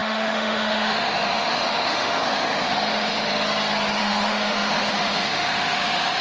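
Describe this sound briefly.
Tatra 813 eight-wheel-drive trial truck's diesel engine running hard under load on a steep climb.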